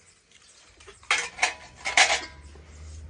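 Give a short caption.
Stainless steel plates, pot and cups clinking and clattering in several short bursts as people eat.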